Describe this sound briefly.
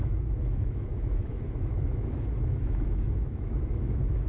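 Steady low wind and road noise on the microphone of a bike-mounted camera while riding, with a few vehicles passing.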